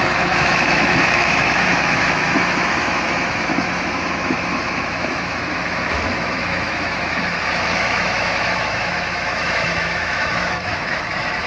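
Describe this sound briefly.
Tractor engines running. First comes a steady engine hum with a low drone.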